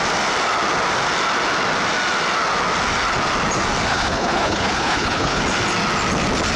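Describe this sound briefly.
Freight train wagons rolling past at speed: a loud, steady rumble and clatter of wheels on rail, with a wavering high whine from the wheels.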